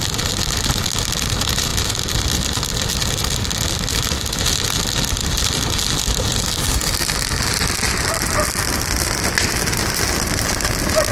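Twig and brush fire crackling in a washing-machine-drum fire pit: frequent small irregular pops, with one much louder snap about nine and a half seconds in.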